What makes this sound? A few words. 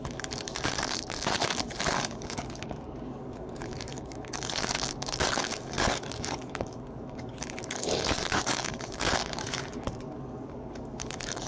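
card pack wrapper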